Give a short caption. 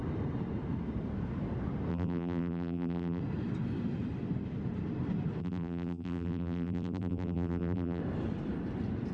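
Container wagons and a towed, unpowered Class 802 multiple unit rolling past at close range. Their wheels on the rails make a loud, steady rumble.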